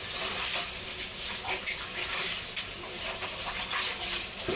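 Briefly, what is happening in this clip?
Marlin scraps frying in a pan of hot oil: a steady sizzle with many small crackles and pops of spattering oil.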